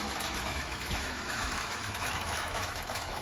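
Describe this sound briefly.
DE49 2.4 GHz remote-control toy car's small electric motor and tyres running on a laminate floor.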